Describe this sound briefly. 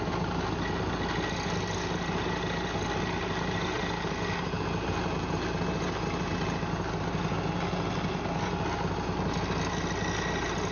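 Electric saw motor running steadily, its blade set in a cut through aluminium plate.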